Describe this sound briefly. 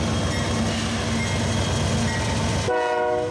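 Union Pacific diesel locomotive's air horn sounding a long blast, a short one and another long one, the crossing signal for a road grade crossing. Under it runs the steady rumble of the locomotives and freight cars rolling past.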